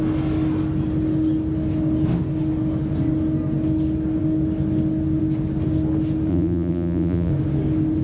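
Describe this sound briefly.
A ferry's engines and on-board machinery droning, a constant hum with a steady held tone over it, at an even level throughout.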